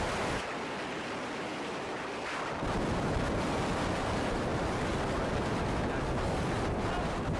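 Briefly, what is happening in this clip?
Strong wind buffeting the microphone over the rush of choppy water.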